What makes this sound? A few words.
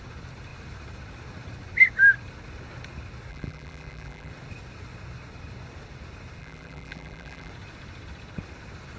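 footsteps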